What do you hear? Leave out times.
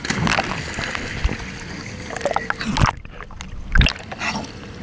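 Swimming-pool water sloshing and splashing close up as a dog paddles through it, with a spillway trickling into the pool.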